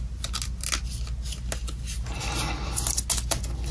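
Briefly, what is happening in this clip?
Panini Prizm UFC trading cards being handled by hand: irregular light clicks and scrapes of card stock over a steady low hum.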